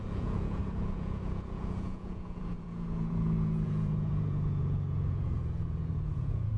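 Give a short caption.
BMW E92 M3's 4.0-litre V8 breathing through American Racing headers, heard from inside the cabin while driving at steady revs.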